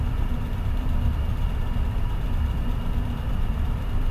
frankfurt, mouson tower, the central ventilation system
the constant humming of the central ventilation system at the mouson tower
soundmap d - social ambiences and topographic field recordings